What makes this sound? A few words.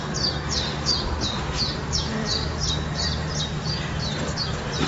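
bird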